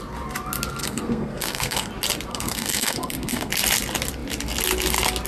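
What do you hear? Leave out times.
Bubble wrap and plastic packaging crinkling and rustling in irregular bursts as it is handled and pulled apart.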